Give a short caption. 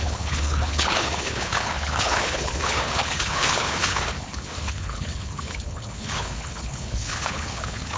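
Rustling and crackling of tall grass stems as a person pushes through them on foot, with scattered snaps and steps.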